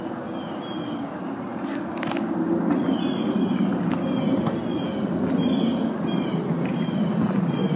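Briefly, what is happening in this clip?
Steady high-pitched insect drone.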